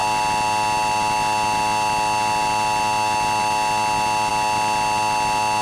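Emergency Alert System attention signal: a loud, steady two-tone alarm that holds without a break.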